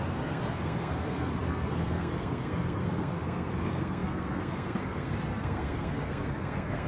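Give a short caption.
Floodwater from the overflowing Tula River rushing in a steady noisy torrent.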